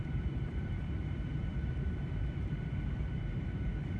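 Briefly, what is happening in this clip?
Inside the cabin of a Boeing 737-800 on final approach: a steady rumble of its CFM56 jet engines and airflow.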